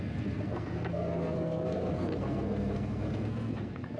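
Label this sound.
engine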